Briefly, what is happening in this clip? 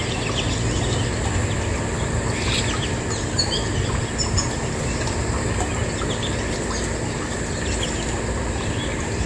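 Outdoor ambience.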